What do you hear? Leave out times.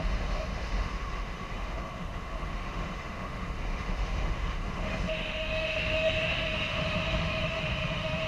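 Wind noise from the airflow over the camera during paraglider flight: a steady rushing with a thin steady whistling tone running through it.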